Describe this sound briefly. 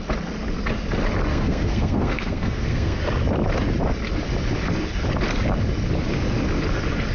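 Wind buffeting the microphone during a mountain-bike ride.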